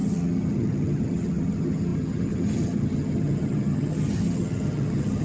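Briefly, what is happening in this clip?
MAZ-107 city bus under way, heard from inside the passenger cabin: a steady diesel engine drone with road rumble and a few faint clicks of the body.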